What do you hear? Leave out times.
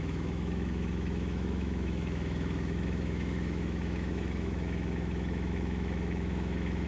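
Kubota compact tractor's diesel engine running steadily while the tractor drives along a gravel driveway, heard close up from the operator's seat.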